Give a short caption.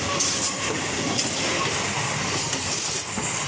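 Electric multiple-unit suburban local train running past at close range: a steady rumble and clatter of wheels on the rails.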